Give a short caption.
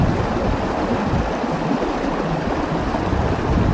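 Shallow rocky stream running steadily over stones, a continuous even rush of flowing water.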